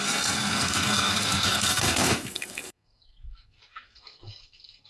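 A battery-powered toy train running on its track with a steady motor hum and rattle, and two loud clacks about two seconds in. The sound stops suddenly at about three seconds, and only faint scattered small noises follow.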